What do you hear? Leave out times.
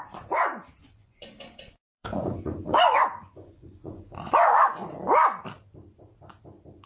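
Yorkshire Terrier barking in irregular bursts of several barks.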